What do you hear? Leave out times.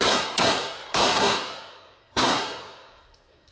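Ported Glock 17 9mm pistol firing a long string of about thirty shots, in quick runs of three or four and in pairs with short pauses between them. Each report rings out and fades.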